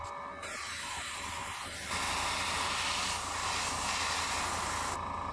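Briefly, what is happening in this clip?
Gravity-feed airbrush spraying paint: a steady hiss of compressed air from the nozzle in long bursts, cutting out briefly a few times as the trigger is let off.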